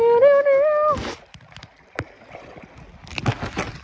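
A person singing a short wordless 'do do do' tune for about a second, then canoe paddle strokes, with a few water splashes near the end.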